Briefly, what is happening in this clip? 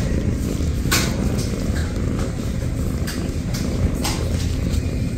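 A kitten purring steadily, close to the microphone, with a few brief clicks.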